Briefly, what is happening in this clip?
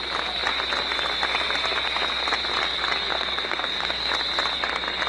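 Large crowd in a legislative chamber clapping, with a hubbub of voices, heard through a live TV broadcast. A steady high-pitched whine runs underneath.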